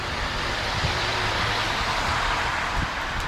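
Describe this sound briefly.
Steady background noise, a low rumble with a hiss above it, running evenly throughout.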